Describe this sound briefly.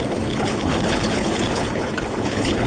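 Cabin sound of a Skoda Yeti 1.8 DSG driving fast on a snow-packed, icy track: a steady rumble of tyres over rutted snow mixed with engine noise.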